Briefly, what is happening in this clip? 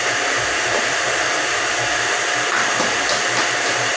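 Steady rushing background noise, like a running fan or air flow, with a faint steady tone in it. A few faint short clicks and taps.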